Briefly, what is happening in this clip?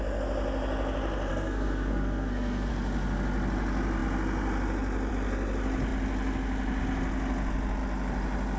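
Bobcat 863 skid-steer loader's diesel engine idling steadily.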